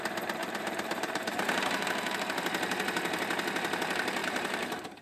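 Singer 3232 household sewing machine stitching zigzag, a fast, even clatter of needle strokes that stops just before the end. The machine runs a bit loud, a noise the seller says oiling takes away.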